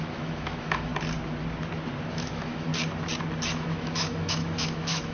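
Ratcheting driver on a motorcycle battery terminal bolt, clicking in a steady run of about three clicks a second from a little before halfway through as the bolt is backed out. A few single clicks come before it, over a steady low hum.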